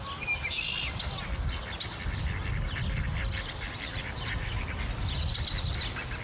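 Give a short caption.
Many small birds chirping and calling over one another.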